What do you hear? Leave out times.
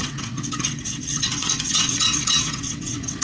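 A paintbrush being rinsed, swirled and tapped in a container of water.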